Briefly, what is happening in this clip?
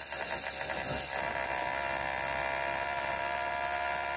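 80cc Wildcat PK80 two-stroke bicycle engine running at riding speed with a high buzz.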